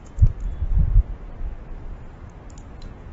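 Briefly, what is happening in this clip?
Computer keyboard keys clicking in short runs as text is typed.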